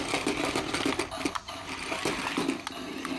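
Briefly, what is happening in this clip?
Small battery-powered RC stunt car's motors and gears buzzing as it spins and tumbles on a tile floor, its plastic wheels clattering and knocking against the tiles.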